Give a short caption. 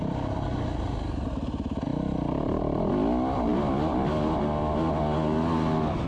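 Dirt bike engine revving up and down with the throttle while riding, its pitch rising and falling several times.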